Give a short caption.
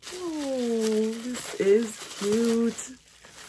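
Paper crinkling and tearing as a small gift is unwrapped.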